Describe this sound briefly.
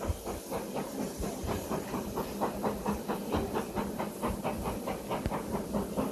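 BR Standard Class 4 2-6-4T steam tank engine 80136 and its train running, heard from the coach behind the engine.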